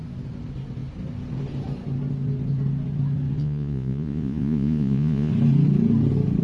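A motor vehicle's engine running low and steady, growing louder to a peak about five and a half seconds in with a rise and fall in pitch, then fading, as it passes by.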